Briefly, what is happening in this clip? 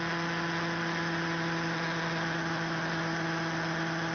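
Motorcycle engine running steadily at highway cruising speed, a constant hum under steady wind rush.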